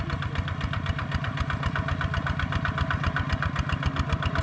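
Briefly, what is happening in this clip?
Kubota ZT140 walking tractor's single-cylinder diesel engine running steadily under load as it pulls a tillage implement through dry soil, with a fast, even beat of firing strokes.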